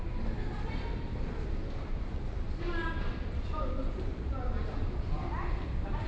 In the subway station platform, Crowd, Voice message broadcasting station, Binaural recording, Zoom H6+ Soundman OKM II